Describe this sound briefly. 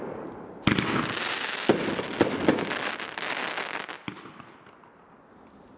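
500-gram consumer fireworks cake (Velociraptor) firing its mortar shots one after another.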